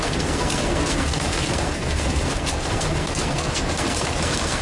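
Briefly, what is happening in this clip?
Inside the cab of a motorhome on the move: a steady low rumble of engine and road, with irregular clicks and rattles scattered through it.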